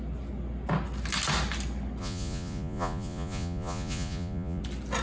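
Garlic cloves being peeled by hand on a plastic cutting board: the papery skins crackle and tear, with a few light clicks and taps on the board, the loudest about a second in.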